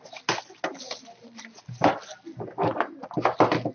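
Foil pack wrappers and card packaging crinkling and rustling as they are handled, in uneven bursts with louder crackles about two seconds in and again near the end.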